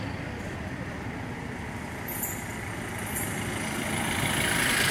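Motor vehicle noise, low at first and growing steadily louder over the last two seconds.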